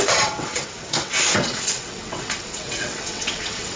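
Bacon frying in a pan being tended with a utensil: a few sharp knocks and short bursts of sizzling in the first two seconds, then quieter.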